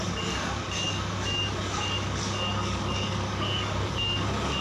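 Forklift reversing alarm beeping about twice a second as the forklift backs up, over the steady hum of its engine.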